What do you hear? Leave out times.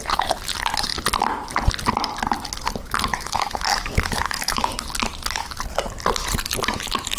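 Labrador retriever chewing and crunching raw duck close to the microphone: a steady run of wet bites and crunches with brief pauses.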